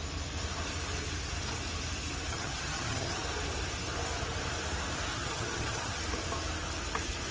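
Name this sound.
water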